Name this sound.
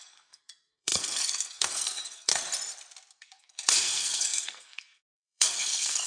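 breaking glass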